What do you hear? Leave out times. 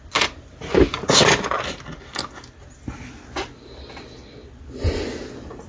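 Plastic Lego pieces being handled and pressed into place.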